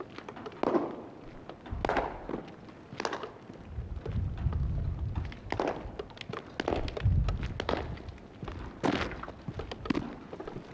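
Single hand claps, about one a second and irregularly spaced, each followed by a short echo off the flat concrete wall of a large building. Footsteps on pavement sound faintly between the claps.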